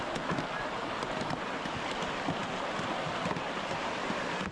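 Fast, shallow river water rushing and splashing over rocks, close to the microphone, with small scattered splashes.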